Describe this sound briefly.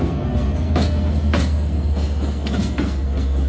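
Long Island Rail Road bi-level push-pull train passing.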